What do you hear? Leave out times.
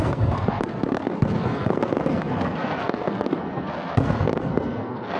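Aerial fireworks display.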